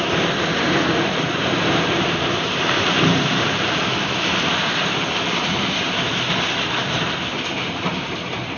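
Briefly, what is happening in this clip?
Crushed ice rushing out of a large pipe into a fishing boat's hold: a loud, steady rattling rush with a faint low hum underneath, and a few brief louder bursts.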